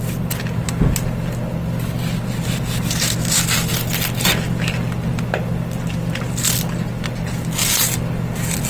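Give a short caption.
A long knife cutting and scraping through a bluefin tuna collar, pulling through flesh and skin along the bone in irregular short scrapes and clicks. A steady low hum runs underneath.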